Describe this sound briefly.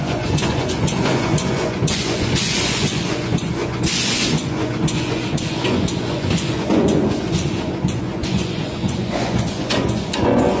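DIPO KDP-326S plastic bag making machine running at speed: a rapid, even clatter of its cycling sealing and cutting strokes over a steady hum.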